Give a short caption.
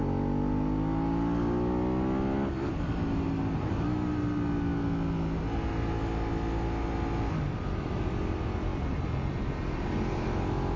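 Ducati Monster 821's 821 cc L-twin engine under way.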